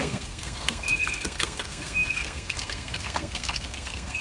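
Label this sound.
piglet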